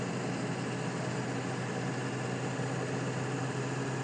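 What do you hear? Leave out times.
1999 Ford F-350's 7.3-litre Powerstroke turbo-diesel V8 heard from inside the cab while driving, a steady engine drone under road noise.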